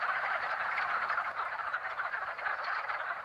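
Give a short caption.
A dense breeding chorus of many male wood frogs calling at once, their short croaks overlapping into one steady din.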